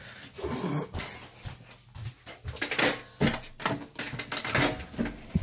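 A run of sharp clicks and knocks, the loudest about three seconds in, as a flat's front door lock is turned and the door opened.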